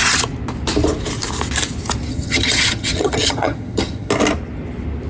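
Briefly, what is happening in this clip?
Canadian silver dollars clicking against one another as they are picked up and stacked by hand, with paper rustling between the clicks.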